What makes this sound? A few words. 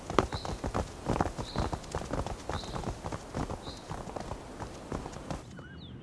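footsteps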